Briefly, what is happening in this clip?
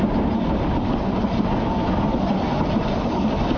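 Vintage narrow-gauge electric tram car of the Manx Electric Railway running steadily along the track, its wheels rolling on the rails.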